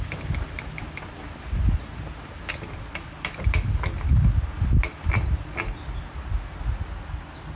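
Boiled noodles being tipped into a large steel wok of fried vegetables, with scattered sharp crackles from the pan and a few low thumps.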